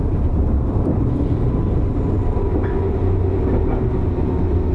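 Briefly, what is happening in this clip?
JR 115 series 1000 electric train standing at the platform before departure: a steady low hum from its onboard equipment.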